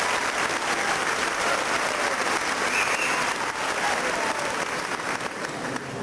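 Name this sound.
applause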